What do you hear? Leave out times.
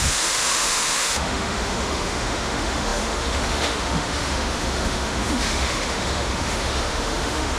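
Steady rushing roar of an underground waterfall and its spray.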